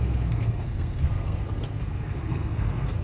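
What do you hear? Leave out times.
Truck's diesel engine running steadily under way, heard from inside the cab, with a low, even engine sound.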